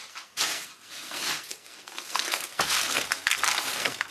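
Plastic shopping bags and wrapping rustling and crinkling as groceries are rummaged through and lifted out, in irregular bursts with a sharper knock about three seconds in.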